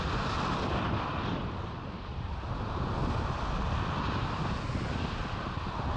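Airflow buffeting a pole-mounted action camera's microphone during tandem paraglider flight: a loud, steady rumbling rush of wind noise that eases slightly about one and a half seconds in.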